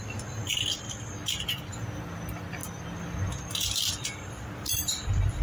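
A knife slicing through a peeled raw green mango, heard as a few faint, short cuts and scrapes, with slices tapping onto a ceramic plate.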